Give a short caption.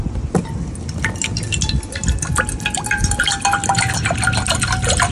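Water pouring from a plastic bottle into an aluminium saucepan, splashing and trickling in uneven spurts.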